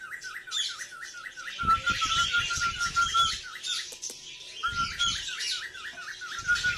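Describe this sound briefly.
A roomful of caged small parrots (cockatiels, budgerigars and lovebirds) chattering and squawking together in fast runs of shrill, repeated calls, with a few short gaps.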